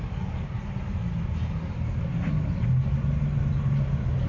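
Steady low mechanical hum, with its drone growing stronger about three seconds in.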